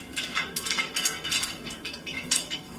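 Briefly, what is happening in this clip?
Irregular light metallic clicks and scrapes as a screw is turned by hand into a joint of a painted metal stand's frame, the tubes clinking against each other.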